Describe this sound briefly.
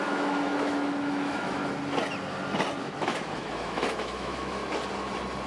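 SNCF AGC B 81500-series bimode railcar passing close by on its diesel engines, with a steady drone of engine and running gear. Its wheels make a quick, uneven run of sharp clicks over the track.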